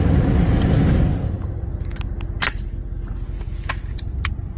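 One shot from a PCP air rifle, a short sharp report about two and a half seconds in, with a few lighter clicks around it. It is fired from inside a pickup's cabin, with the truck's low rumble underneath.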